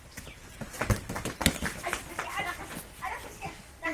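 A ball being kicked about by children on packed earth: two sharp knocks a little over a second in, about half a second apart, with children's voices calling.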